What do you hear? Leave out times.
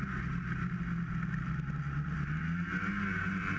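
Snowmobile engine running steadily under way.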